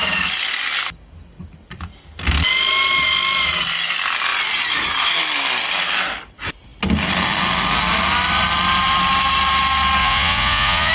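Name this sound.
rotary tool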